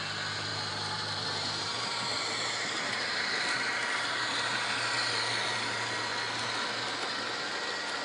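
Model EMD E8A diesel locomotive's ESU LokSound decoder playing diesel engine sound through its onboard speaker, with the rolling noise of the train on the track. The sound swells a little in the middle as the locomotive passes close by.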